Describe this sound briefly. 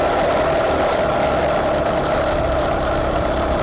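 Single-cylinder Honda GX390 engine of an off-road buggy running hard under load, loud and steady.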